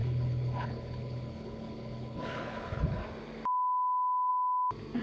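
A steady low hum that stops about one and a half seconds in, then a single pure censor bleep just over a second long, about three and a half seconds in, blanking out all other sound.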